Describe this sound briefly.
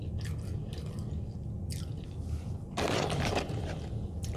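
A person chewing a bite of a fried chicken sandwich close to the microphone.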